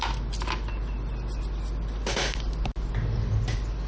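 Sharp plastic clicks and knocks as a laptop battery pack (ASUS A31N1601) is handled and lifted out of the laptop's plastic bottom case, the loudest a double click about two and a half seconds in, over a steady low hum.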